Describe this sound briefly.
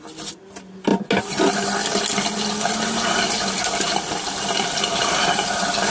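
A few light handling clicks.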